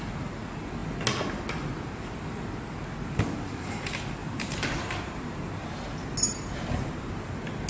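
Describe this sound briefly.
Scattered clicks, taps and clinks of the hard plastic cover and metal clamp parts of a 2M2 Magic Tank key cutting machine being handled and fitted, over a steady low hiss.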